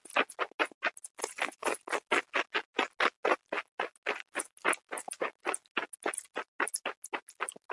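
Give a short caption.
Crunchy chips being chewed close to the microphone.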